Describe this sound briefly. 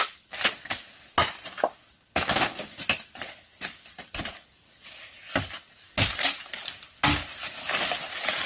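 Irregular sharp snaps and cracks with tearing and rustling, as of plant stems and husks being broken and stripped by hand.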